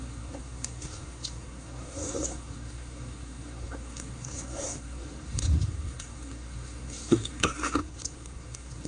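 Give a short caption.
Close-miked eating sounds of a person eating instant noodles and fried egg: soft chewing and lip smacks with scattered light clicks of a fork and spoon.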